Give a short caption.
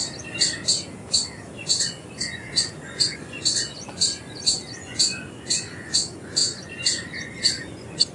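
Indian palm squirrel calling.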